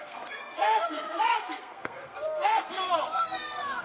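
Loud shouting voices across an outdoor football pitch during play: several short calls one after another, the last one falling sharply in pitch near the end.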